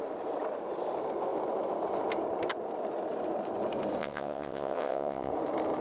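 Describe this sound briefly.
Skateboard wheels rolling steadily over asphalt and concrete, a continuous gritty rumble with a few sharp clicks scattered through it.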